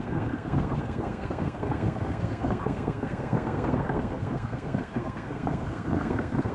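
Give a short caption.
Wind buffeting the microphone aboard a moving river tour boat, with the boat's engine running underneath.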